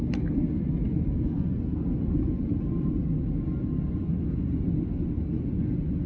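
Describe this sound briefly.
Steady low rumble of an airliner cabin in flight, the engine and airflow noise heard from inside the cabin, with a few faint clicks.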